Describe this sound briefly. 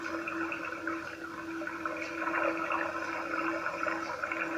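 Steady hum of a kayak motor, pulsing slightly, over water splashing and lapping along the hull as the kayak moves.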